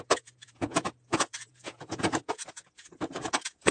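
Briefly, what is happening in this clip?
Hand-tool work on a steel gate frame: short, irregular scraping and clattering noises.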